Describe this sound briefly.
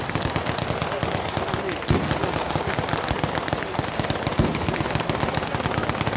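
A ground-laid chain of firecrackers (a San Severo-style batteria) going off in a fast, unbroken crackle of bangs like machine-gun fire.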